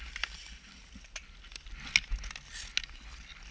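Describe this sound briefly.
Hockey skates scraping and carving on rough outdoor lake ice, with a run of sharp clicks of sticks and puck.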